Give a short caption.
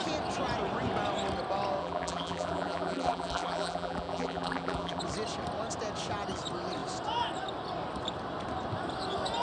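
A basketball bouncing on a hardwood court during live play, with players and coaches calling out. The arena is nearly empty, so there is no crowd noise over the court sounds.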